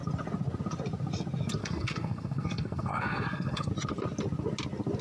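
Scattered, irregular light clicks and taps from fishing rods and a spinning reel being handled on a wooden raft, over a low steady rumble.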